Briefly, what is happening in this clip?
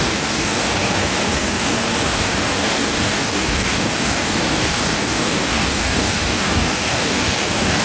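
Waterfall pouring into a plunge pool: a steady, even rush of falling water.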